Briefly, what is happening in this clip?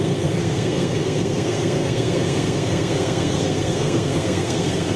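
A steady, unbroken mechanical hum, even in loudness throughout.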